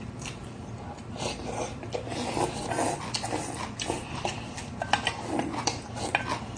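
Close-up eating sounds of bean sprout soup with rice: slurping of sprouts and broth, and scattered short clicks of chopsticks and spoons against stainless steel bowls.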